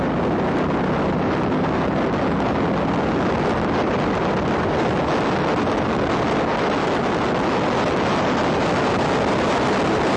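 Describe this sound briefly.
Onboard sound of a race car at speed: the engine running hard under a heavy wash of wind noise on the microphone, loud and steady.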